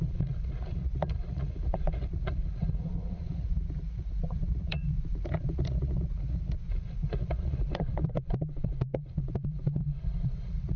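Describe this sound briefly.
Muffled low rumble from a GoPro in its waterproof housing held underwater, with many irregular clicks and knocks as a manatee's lips and bristles mouth and bump the housing.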